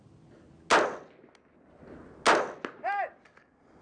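Two rifle shots from a scoped AR-style rifle, about a second and a half apart, each with a short ring-out, followed about half a second after the second shot by a short ringing ping.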